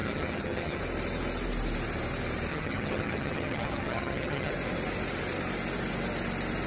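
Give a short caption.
Engine of a motor-driven disinfectant sprayer running steadily, with the hiss of spray from the hose.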